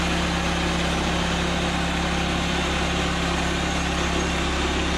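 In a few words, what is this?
sawmill engine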